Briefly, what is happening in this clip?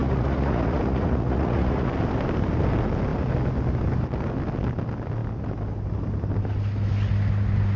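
Heavy wind rush on a motorcycle-mounted microphone at riding speed, over the steady low hum of a Kawasaki ZX-14 inline-four engine.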